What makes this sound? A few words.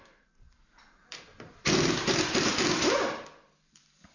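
impact wrench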